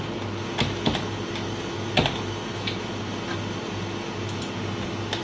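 A handful of sharp, scattered clicks from computer editing with mouse and keyboard, about six in all with a close pair near the end, over a steady low hum.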